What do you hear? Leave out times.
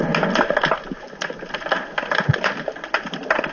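Underwater crackle of snapping shrimp: a dense, irregular stream of sharp clicks.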